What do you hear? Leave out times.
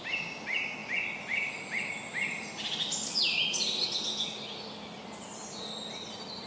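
Songbirds singing, phrase after phrase of clear whistles and quick trills, over a faint steady background noise.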